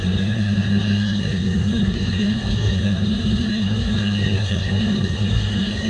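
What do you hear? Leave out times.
Diesel engine of a circle sawmill running steadily under load, driving the large circular saw blade as the carriage feeds a hemlock log into it.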